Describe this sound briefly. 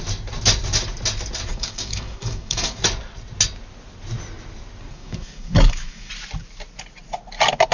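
Small metal hardware clicking and clinking against a steel mesh table as a bolt, washer and nut are fitted through the mesh and tightened by hand. Irregular light clicks and rattles.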